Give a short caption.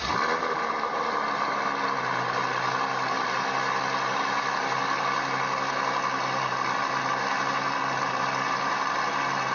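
Ferrari 812 Superfast's V12 starting up.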